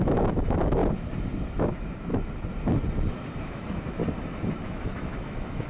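Train of passenger coaches passing close by: a steady rumble with wheels knocking over the rail joints every half second to a second.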